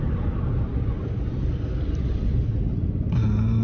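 Steady low rumble inside a car's cabin. Near the end a voice starts humming a held note.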